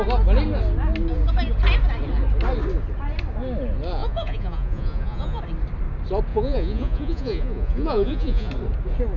Penglai Park, Shanghai - Chat
Many elderly people gathered to chat and play cards, Binaural recordings, Zoom H6+ Soundman OKM II
2 December, 13:42